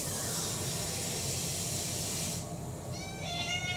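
Domestic cat giving one long, wavering meow that starts about two and a half seconds in, begging for its dinner. Before it, a steady hiss that stops abruptly.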